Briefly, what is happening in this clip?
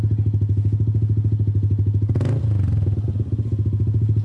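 A Yamaha Aerox 155's single-cylinder engine idles steadily through an aftermarket HGM muffler, with a deep, even exhaust pulse.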